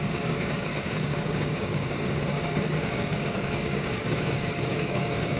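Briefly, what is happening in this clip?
Military cargo plane's turboprop engines running steadily, a low hum with steady whining tones.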